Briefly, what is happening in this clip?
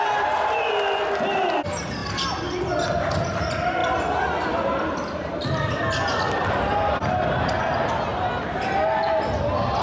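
Game sound heard from the stands at a college basketball game in a reverberant gym: crowd voices and a basketball dribbling on the court.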